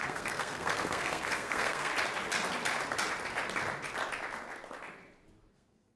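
Church congregation applauding, dense clapping that dies away about five seconds in.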